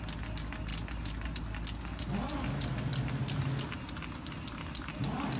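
Aerosol spray-paint can being shaken, its mixing ball rattling in quick, even clicks, about four or five a second. Twice, about two and a half seconds in and again near the end, a louder low pitched sound sweeps up and then holds steady for a second or so.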